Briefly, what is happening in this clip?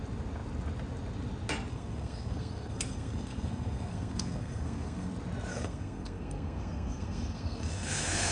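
Soup bubbling in a small saucepan, with a few light clicks.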